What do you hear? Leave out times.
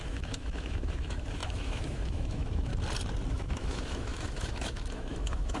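Yeti SB75 mountain bike riding down a dirt singletrack, recorded on a chest-mounted action camera: heavy wind rush on the microphone over tyre noise on dirt and the steady clatter and rattle of the bike over rough ground.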